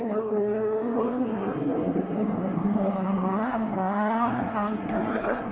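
Several 1600 cc autocross buggy engines revving hard together as the pack races past, their overlapping notes rising and falling through gear changes, with one sharp climb in pitch about three and a half seconds in.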